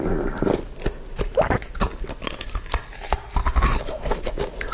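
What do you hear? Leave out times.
Close-up crunching and chewing of ice, dense irregular cracks and crunches as it is bitten and broken.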